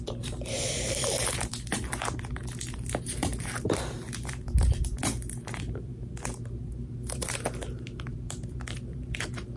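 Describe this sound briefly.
A trading card booster pack being torn open and handled, its wrapper crackling irregularly with sharp clicks and short tearing sounds.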